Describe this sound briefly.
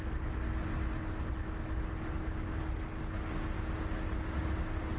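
A slow convoy of pickup trucks towing boats on the road: loud, steady engine and road rumble, heaviest in the low end, with one steady tone held underneath.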